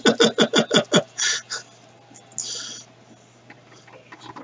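A man laughing, a quick run of about ten 'ha' pulses that ends a little over a second in. Then a few faint breaths and small clicks.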